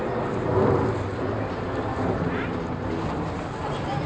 Jackson Heights, Queens, NY, USA - Roosevelt Jackson Heights Station
Roosevelt Jackson Heights Station: exiting the 7 train then walking down Roosevelt Ave. Binaural recording using H4n and soundman binaural microphone.